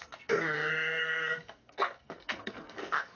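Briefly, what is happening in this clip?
Improvised mouth and breath sounds made into cupped hands.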